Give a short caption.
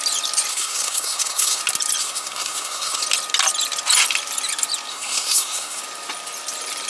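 Fast-forwarded sound of paper posters being pulled off a display wall: a dense run of high-pitched squeaks and chirps with a few sharp clicks, over a steady high tone.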